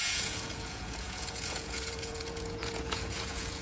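Uncooked rice poured from a plastic bag into an aluminium mess tin: a brief rush of grains hitting the metal at the start that fades within about half a second, followed by faint rustling of the bag.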